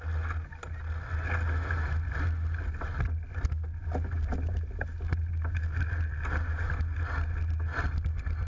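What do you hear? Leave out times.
Wind rumbling on the microphone and water rushing along the hull of an Alberg 30 sailboat under sail, with scattered knocks.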